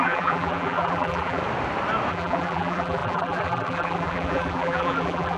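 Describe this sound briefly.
Outdoor ambience.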